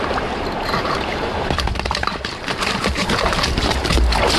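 River water sloshing and running, with a quick run of sharp knocks and splashes about two seconds in, then scattered smaller ones.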